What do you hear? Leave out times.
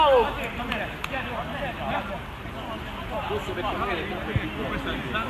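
Distant shouts and calls of football players across an outdoor pitch while a free kick is set up.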